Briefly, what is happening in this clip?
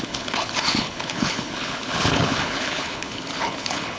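Crinkly plastic ferret tube rustling and crackling as a dog and a ferret play at it.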